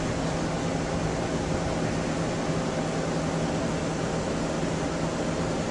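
Fans and machinery running steadily in a food truck's kitchen: an even hiss with a low, steady hum underneath.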